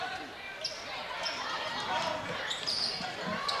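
Crowd noise in a packed school gym, with many voices and a rowdy student section, over a basketball being dribbled on the hardwood court. There are a few short high squeaks.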